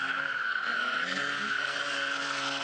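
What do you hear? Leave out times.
Car engines revving hard, the pitch climbing and dropping again and again through gear changes, with long tyre squeals as the cars slide around the cones.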